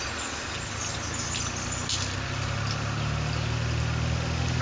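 A motor vehicle's engine running as a low, steady hum that grows gradually louder, with one sharp click about two seconds in.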